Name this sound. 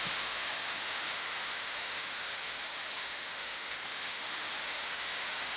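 hail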